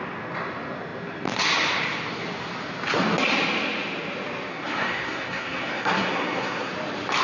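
Ice hockey practice sounds echoing in an arena: two sharp cracks of sticks or pucks striking, about a second and a half and three and a half seconds in, and several hissing swells of skates scraping the ice or pucks hitting the boards, the loudest near the end.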